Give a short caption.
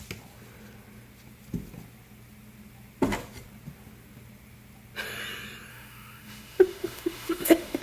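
Cats playing in a cardboard box: scattered thumps of paws and bodies on the cardboard and wooden floor.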